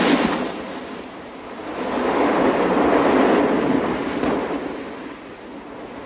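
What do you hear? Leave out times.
Sea surf breaking on a sandy beach.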